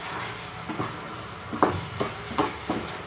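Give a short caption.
Wooden spatula stirring thick mango pulp and sugar in a pan of hot ghee: a soft sizzle with irregular knocks and scrapes of the spatula against the pan.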